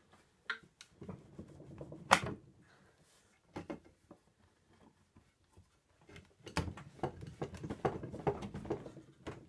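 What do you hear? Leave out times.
Wooden Windsor chair being wrenched apart by hand: its loose glue joints creak and rub as the legs and stretchers are worked back and forth, with sharp wooden knocks now and then.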